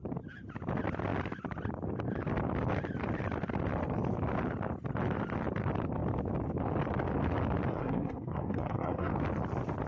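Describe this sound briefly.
Wind buffeting the microphone on an open fishing boat, a dense rushing noise that rises and falls.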